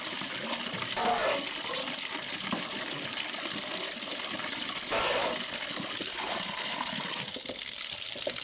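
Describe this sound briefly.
A steady stream of water splashing into a metal wok and onto metal dishes as they are rinsed.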